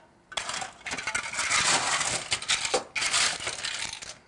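Ice cubes scooped from a bar ice well, clattering and rattling into a tall glass until it is full, in two runs with a short pause about three seconds in.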